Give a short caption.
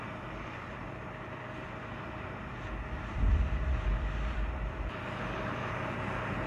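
Gas torch flame hissing steadily on a ceramic melting dish while gold and silver are melted together, with a thin steady whistle in the sound.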